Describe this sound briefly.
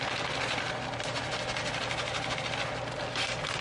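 Plastic bag of shredded cheddar cheese crinkling and rustling as it is handled and shaken out over a pot, with the shreds falling in, over a steady low hum.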